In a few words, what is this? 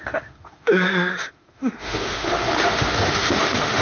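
swan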